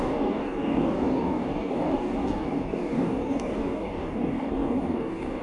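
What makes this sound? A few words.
subway train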